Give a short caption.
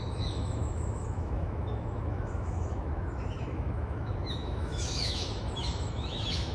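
Parakeets calling.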